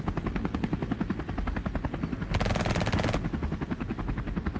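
Helicopter rotor chopping in a rapid, steady pulse, with a louder, harsher stretch of under a second about two and a half seconds in.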